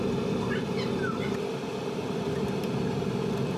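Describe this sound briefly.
Bakwan, Indonesian vegetable fritters, frying in a wok of hot oil, with a steady sizzle and bubbling as batter goes in and cooks. A steady hum runs underneath.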